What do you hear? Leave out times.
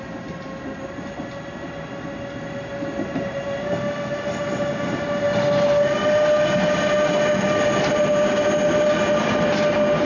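An electric freight train approaches and its container wagons roll past close by, with rumble and wheel clatter.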